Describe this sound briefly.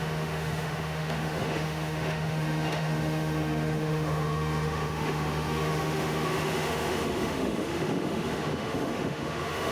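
Kubota rice combine harvester running steadily as it harvests: a constant engine drone with the clatter of the cutting and threshing gear.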